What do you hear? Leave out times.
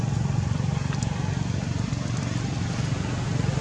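Motor vehicle engines running with a steady low rumble.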